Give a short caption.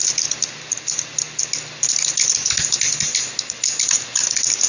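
Typing on a computer keyboard: irregular runs of key clicks.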